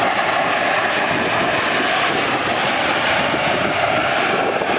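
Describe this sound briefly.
Airbus A320-family jet airliner landing: the engine noise rises sharply right after touchdown and holds as a loud, steady rush with a whine while the jet rolls out down the runway.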